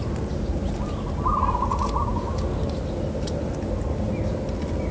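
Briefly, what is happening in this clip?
A bird calling.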